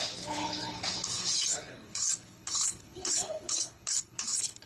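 A metal spoon scraping and knocking yogurt out of a stainless steel bowl, in a string of short strokes about two a second.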